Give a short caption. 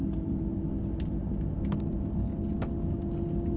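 Airbus A220-100's Pratt & Whitney PW1500G geared turbofans heard inside the cabin: a steady rumble with a whine that slowly rises in pitch, and a few sharp ticks scattered through it.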